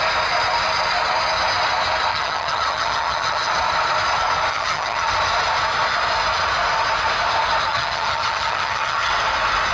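HO scale model train running along the layout track: a steady, even mechanical rattle and whir of small wheels and motor on the rails.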